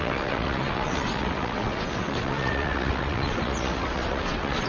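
Wind buffeting the microphone in a low, uneven rumble, with small birds chirping faintly several times in the background.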